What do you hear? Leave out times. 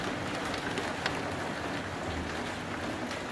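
Steady heavy rain falling, with many individual drops ticking on surfaces close by.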